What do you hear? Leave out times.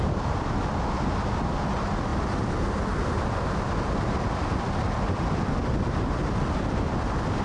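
Motorcycle cruising at a steady highway speed: wind rushing over the microphone, with engine and road noise underneath.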